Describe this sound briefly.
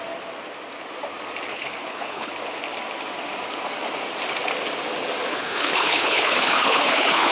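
Toyota Land Cruiser engine pulling the truck through a muddy puddle.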